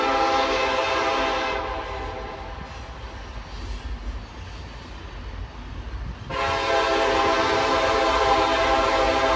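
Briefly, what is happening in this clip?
Norfolk Southern locomotive air horn sounding two long blasts, each several notes sounding together.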